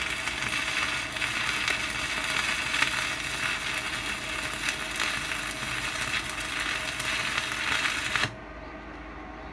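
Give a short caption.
Stick (MMA) welding arc crackling steadily as a 2.5 mm electrode at 85 A from a Weldinger EW 140 Mini inverter lays a bead on steel plate.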